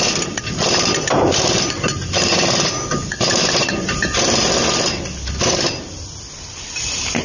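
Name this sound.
hammer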